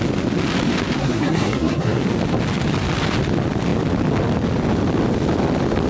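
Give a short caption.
Motorcycle riding at road speed: heavy wind rushing over the camera microphone, with the engine running underneath.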